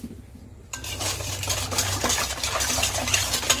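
Wire whisk stirring coconut milk and sugar in a stainless steel bowl, starting about a second in: a steady run of quick metal clicks and scrapes against the bowl as the sugar is stirred until it dissolves.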